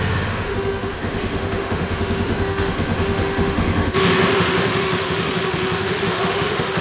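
Honda Navi's single-cylinder four-stroke engine idling steadily, not long after a cold start.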